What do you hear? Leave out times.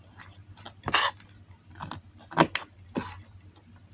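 Close-up mouth sounds of eating: chewing and crunching chicken adobo, potatoes and rice with its crispy scorched crust (tutong), with scattered wet clicks and smacks.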